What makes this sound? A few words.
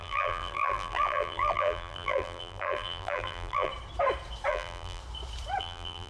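dog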